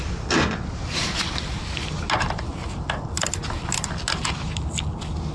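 Hand ratchet clicking in short, irregular runs as a socket is worked on a screw at a pickup's fuel filler neck, the clicks starting about two seconds in.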